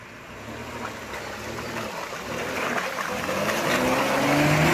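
Off-road 4x4 vehicle's engine growing steadily louder, its engine note coming to the fore and rising in pitch over the last couple of seconds.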